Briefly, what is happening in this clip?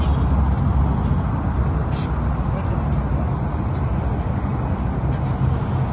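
A steady, low rumbling background noise with no distinct events.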